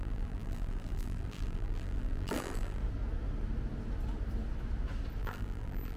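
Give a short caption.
Hands working at a car's rear license plate.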